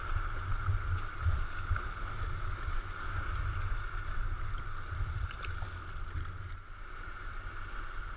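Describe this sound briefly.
Sea kayak paddled through choppy water: waves splashing against the hull and wind rumbling on the microphone, with a steady hiss of moving water.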